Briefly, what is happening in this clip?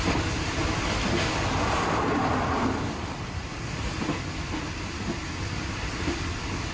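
State Railway of Thailand passenger train running along the track at speed, heard from an open carriage window: the steady running noise of wheels on rail, with air rushing past.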